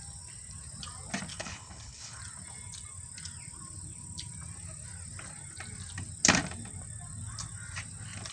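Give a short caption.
Eating by hand from a steel plate: fingers mixing and scooping rice and crab gravy.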